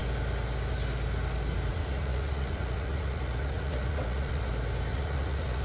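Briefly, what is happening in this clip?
Mercedes-Benz Arocs 2830 6x4 rubbish truck's diesel engine idling with a steady low rumble.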